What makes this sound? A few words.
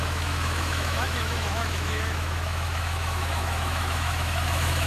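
truck engine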